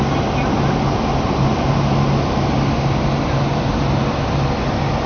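Cessna 172 Skyhawk's piston engine and propeller running steadily in level flight, heard from inside the cockpit: a low hum with a slow, even throb under a steady hiss of airflow.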